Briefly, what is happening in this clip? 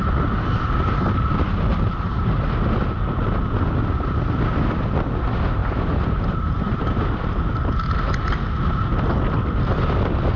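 Wind buffeting the microphone during a fast bicycle descent, a loud steady rush with a constant high-pitched hum running through it.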